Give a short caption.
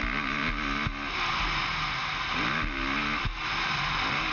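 Motocross dirt bike engine revving hard and shifting, its pitch climbing and falling over and over as the throttle is opened and rolled off.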